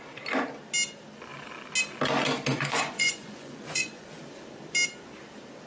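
18650 lithium-ion cells clicking and knocking into the ISDT C4 charger's spring-loaded battery slots, loudest in a quick cluster about halfway through. The charger gives short high beeps about once a second.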